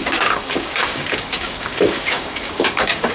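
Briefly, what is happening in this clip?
Raccoons eating dry food and moving about on a wooden deck: faint, irregular crunches and clicks.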